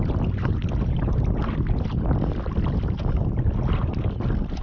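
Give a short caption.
Wind buffeting the microphone of a bow-mounted camera, over water sloshing against the hull of a sea kayak being paddled.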